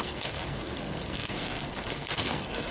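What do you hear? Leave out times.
Fresh flowers and stems being crushed and torn.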